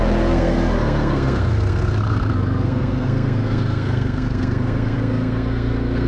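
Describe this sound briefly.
Can-Am Outlander ATV engine running under load, its pitch rising and falling several times as the throttle is worked on and off.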